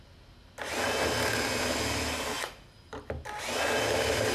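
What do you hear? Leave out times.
Cordless drill boring holes through a plastic drilling template into a melamine-faced chipboard panel.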